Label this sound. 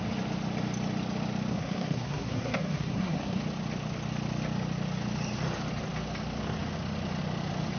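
forklift engine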